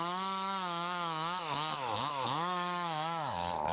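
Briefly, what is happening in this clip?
Two-stroke chainsaw cutting through a felled sengon log.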